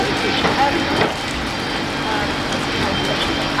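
Steady low hum of an urban building site with faint distant voices. A man calls out loudly just before the end.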